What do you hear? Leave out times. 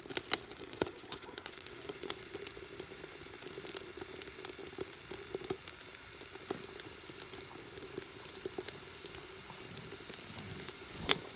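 Wood fire burning in a stainless-steel rocket stove.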